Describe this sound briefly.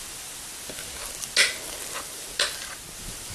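Metal spoon scraping thick casserole batter out of a glass mixing bowl into a ceramic baking dish: soft low thuds of the batter going in, and about five sharp clinks of the spoon against the dishes.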